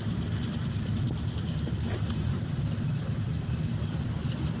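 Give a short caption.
A cat crunching dry kibble, faint scattered clicks of chewing over a steady background with a thin high tone.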